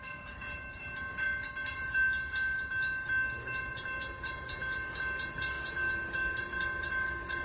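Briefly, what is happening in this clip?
Railroad grade-crossing warning bell ringing in a steady, even rhythm as the crossing signals activate, warning of an approaching train.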